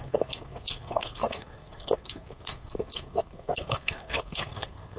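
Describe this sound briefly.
A person eating pork close to the microphone: chewing and mouth noises made of an irregular run of short smacks and clicks.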